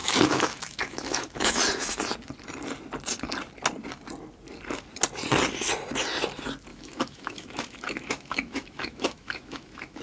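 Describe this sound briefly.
Close-miked crunching and chewing of battered, deep-fried giant chili peppers: a stream of crisp crackles from the fried batter, with several bursts of heavier crunching as fresh bites are taken.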